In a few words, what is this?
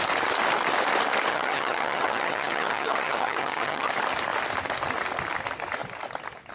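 crowd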